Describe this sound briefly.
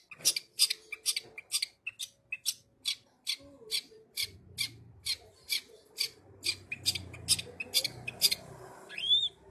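Caged long-tailed shrike (cendet) calling busily in full voice.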